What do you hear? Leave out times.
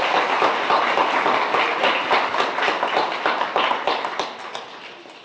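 Audience applauding.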